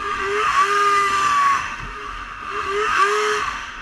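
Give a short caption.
Snowmobile engine riding through deep powder, revving up and down with the throttle so its pitch rises and falls again and again.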